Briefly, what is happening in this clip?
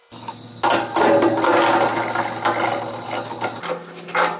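Metal lathe running and cutting a steel shaft with a carbide insert tool, a steady mechanical whir.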